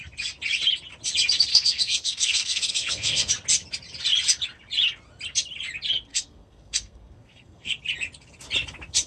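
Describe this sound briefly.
A flock of small aviary birds chirping and calling busily, many rapid high-pitched notes overlapping.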